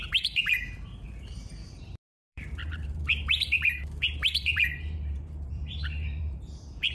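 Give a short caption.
Red-whiskered bulbul singing.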